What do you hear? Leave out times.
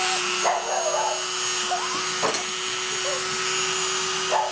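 Electric grooming clipper humming steadily while trimming a poodle's foot.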